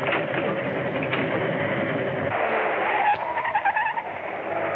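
Steam train running, the engine noise from an early sound-film soundtrack. About two and a half seconds in, a high, wavering tone comes in and lasts about a second and a half.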